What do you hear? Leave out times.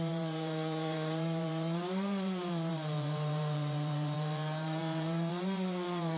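Chainsaw in a chainsaw mill ripping lengthwise through a large white oak log at full throttle, its pitch dipping briefly several times as the engine bogs under load.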